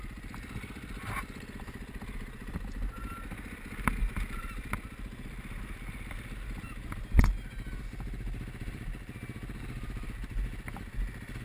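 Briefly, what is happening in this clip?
Enduro motorcycle engine running and revving as it is ridden through snow on studded tyres, heard from a helmet camera.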